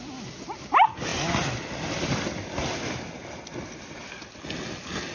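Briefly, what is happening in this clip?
Nylon tent fabric rustling and dragging over gravel as the tent is spread out.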